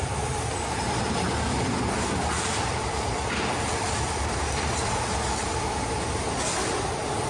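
Steady urban street ambience with a continuous low rumble of traffic, with a few faint clicks.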